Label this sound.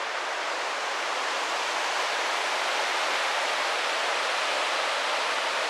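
waterfall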